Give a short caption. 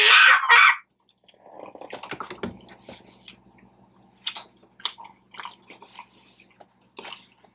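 Close-up mouth sounds of a person chewing food: scattered short smacks and clicks.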